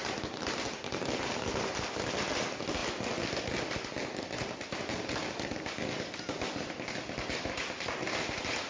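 A string of firecrackers going off in a long run of rapid, irregular bangs, set off for a street campaign procession.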